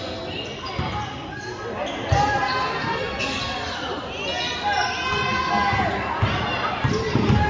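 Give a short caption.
A basketball bouncing on a hardwood gym floor, with repeated short thuds, over voices and shouts from players and spectators that echo in the large gym.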